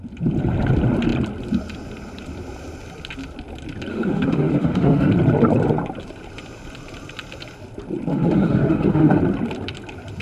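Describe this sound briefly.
Scuba regulator breathing heard through an underwater camera housing.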